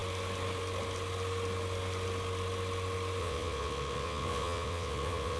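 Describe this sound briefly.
Avid Flyer light aircraft's engine and propeller running steadily at low power while taxiing: an even drone with higher steady tones on top.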